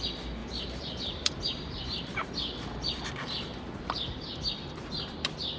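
A small bird chirping over and over, short high falling chirps several a second, with a couple of sharp clicks in between.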